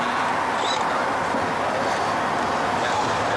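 Steady outdoor background noise with a few faint clicks and a short high chirp about half a second in.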